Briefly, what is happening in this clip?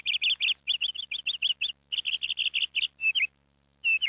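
A songbird chirping and trilling in quick, repeated bursts, laid over a faint steady low hum.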